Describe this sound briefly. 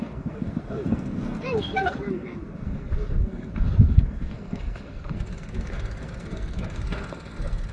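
Wind buffeting the microphone and tyre rumble from a bicycle riding along a paved path, an uneven low rumble that swells and fades.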